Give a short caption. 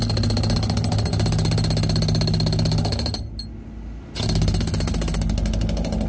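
Jackhammer chipping hardened concrete out of a cement mixer truck's drum.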